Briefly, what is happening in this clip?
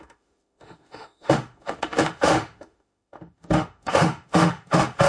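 Cordless driver sinking large screws into a cabinet hinge mounting plate.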